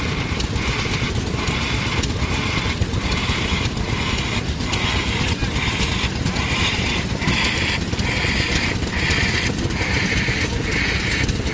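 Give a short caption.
Houston Stanwood & Gamble horizontal steam engine running steadily.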